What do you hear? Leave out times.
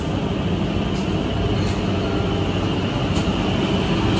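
HK968 automatic edge banding machine running: a steady mechanical rumble and hiss from its motors and feed conveyor, with scattered sharp clicks.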